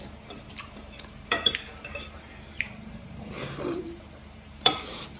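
Metal fork and spoon clinking and scraping on a ceramic plate of spaghetti, a few sharp clicks with the loudest near the end. About two-thirds of the way through comes a soft slurp of noodles.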